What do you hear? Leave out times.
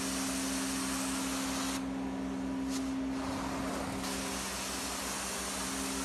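Truck-mounted carpet steam-cleaning unit running while its extraction wand is drawn over carpet: a steady hiss of water and air being sucked up, over the even drone of the machine.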